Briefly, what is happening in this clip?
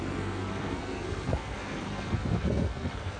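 Backhoe loader's diesel engine running steadily while its bale grab handles wrapped silage bales, with the tractor's engine running alongside.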